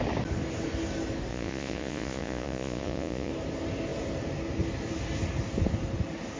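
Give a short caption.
Airliner jet engines running: a steady roar with a low, steady hum through it.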